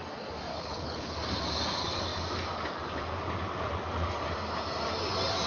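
Bombardier Flexity 2 tram passing close by: a low rumble of steel wheels on rail that builds from about half a second in, with a high hiss over it and a faint rising whine near the end.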